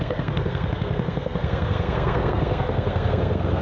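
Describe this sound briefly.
Boeing CH-47 Chinook tandem-rotor helicopter flying low: a loud, steady, rapid blade chop from its two rotors, with a steady high whine above it.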